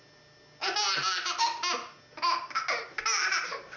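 Baby laughing: two runs of rapid, high-pitched laughter, the first starting about a second in and the second just after a short pause.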